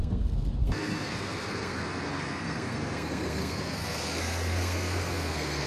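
Low rumble of a moving car heard from inside its cabin. About half a second in it cuts abruptly to a steady rushing noise of road traffic with a low hum under it.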